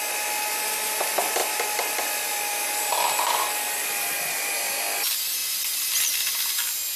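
Philips electric hand mixer running at low speed, its beaters whirring through brownie batter in a steel bowl as flour is added. A few short clicks come between one and two seconds in, and the motor's sound changes about five seconds in.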